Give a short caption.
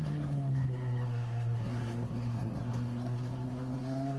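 Cosworth car's engine running hard on a track lap.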